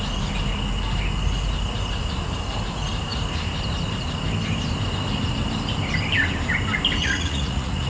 National Chi Nan University, Taiwan - Bird calls
Bird calls
Zoom H2n MS+XY